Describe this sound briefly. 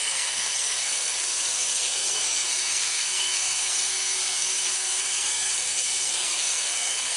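Oster Classic 76 electric hair clippers running steadily with a high hum while cutting hair over a comb.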